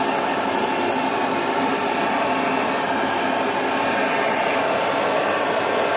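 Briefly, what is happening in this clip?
Handheld hair dryer running steadily, blowing air.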